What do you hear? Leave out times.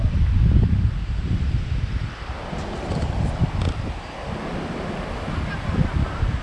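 Wind buffeting the microphone in gusts over a steady rush of noise.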